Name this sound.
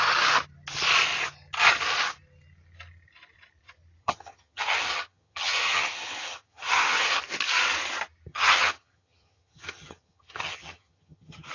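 trowel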